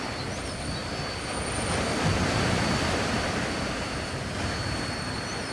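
Outdoor jungle ambience: a steady low rushing noise that swells about two seconds in, with a thin, steady high insect whine above it and a few short bird chirps.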